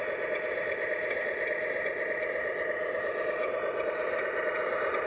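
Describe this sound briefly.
1/14-scale RC tractor truck running with a steady engine-like hum, thin and without bass, at an even level.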